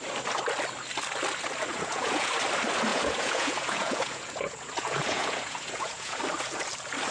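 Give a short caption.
Mangalitsa–Berkshire cross pigs shifting and rolling in a wet mud wallow: wet mud splashing and squelching in irregular short slaps.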